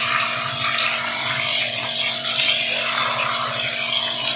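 Electric water pump running with a steady hum while its jet of water sprays and splashes against an air cooler's honeycomb cooling pad, rinsing off softened dirt.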